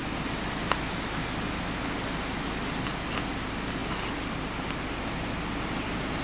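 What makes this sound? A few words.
wind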